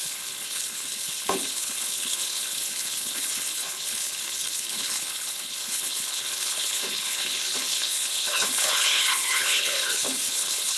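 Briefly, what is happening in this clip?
Chicken burger patties sizzling as they fry in oil in a nonstick pan, a steady hiss that grows gradually louder, with a few light clicks of utensils against the pan.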